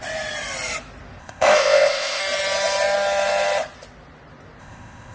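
Handheld powered strapping tool running on polypropylene baling strap: a short motor whine that falls in pitch, then a louder steady whine for about two seconds that cuts off suddenly.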